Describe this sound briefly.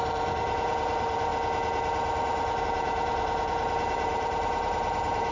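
Brushless DC electric boat motor (Motenergy) running steadily at cruise with a constant whine made of several steady tones. The whine comes from its square-wave controller, which makes the motor much noisier than a sine-wave controller would.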